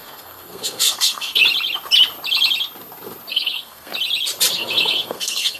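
Small pet parrots chirping in quick, repeated clusters of high notes, over the crinkle of a plastic bag of bird seed being scooped by hand.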